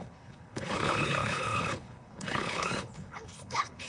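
Electric ride-on toy truck's small motor and gearbox whining as it drives, in two spurts with a short pause between.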